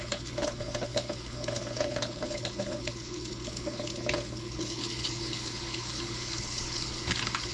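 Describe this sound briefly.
Hot water trickling from a kitchen faucet in a thin, pencil-width stream into a stainless-steel sink drain, a steady splashing patter, with a constant low hum underneath.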